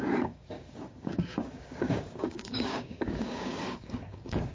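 Handling noise close to the microphone: scattered light knocks and rubs, with a sharper knock near the end.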